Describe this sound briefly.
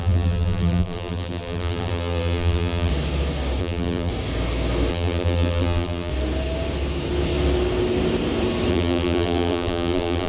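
Scania N230UD OmniCity double-decker bus heard from inside while driving.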